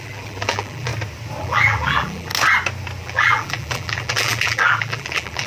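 Paper takeaway bag crinkling and rustling in irregular bursts with small clicks, as chopped roast chicken is shaken out of it onto a plate.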